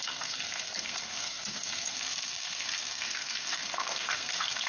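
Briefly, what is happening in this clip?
Breaded pork cutlet (tonkatsu) deep-frying in hot oil.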